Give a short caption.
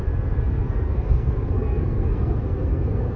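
Airbus A380's four jet engines rumbling steadily at takeoff power as the airliner climbs away after departure.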